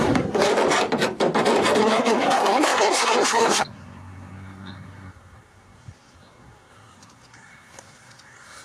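Loud, harsh rasping of metal being worked at the edge of the freshly cut window opening in the van's sheet-steel side panel. It stops abruptly about three and a half seconds in, leaving quieter rubbing and a few small knocks.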